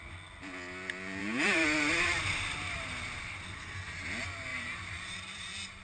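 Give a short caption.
Kawasaki KX85 two-stroke dirt bike engine being ridden hard, heard from a helmet camera. It revs up in loud surges and drops back again and again, over a steady rush of wind and track noise.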